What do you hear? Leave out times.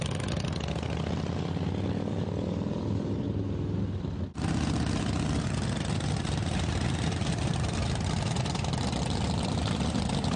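A group of motorcycles, mostly cruiser and touring bikes, idling and moving off slowly together, their engines running steadily.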